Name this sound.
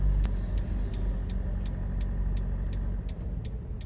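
seatbelt warning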